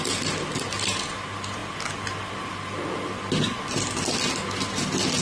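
Thick slime being stirred with a silicone spatula in a plastic bowl: faint, sticky crackling and squishing clicks, in one cluster at the start and another from a little under three and a half seconds in.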